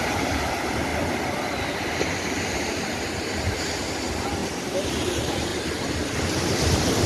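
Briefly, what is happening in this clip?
Surf washing onto a sandy beach as a steady rush of waves, with wind rumbling on the microphone.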